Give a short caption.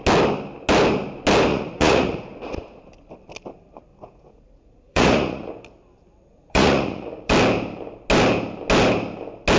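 Semi-automatic pistol shots fired in quick strings of five to seven.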